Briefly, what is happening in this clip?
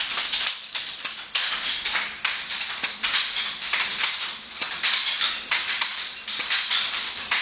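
Wooden handlooms in use, clacking without pause: a dense, irregular clatter of wooden knocks.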